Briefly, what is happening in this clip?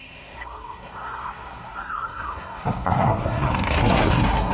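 Mountain bike tyres on a loose dirt and leaf-litter trail.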